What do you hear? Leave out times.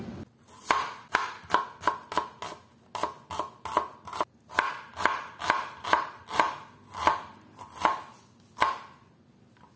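Kitchen knife chopping on a cutting board.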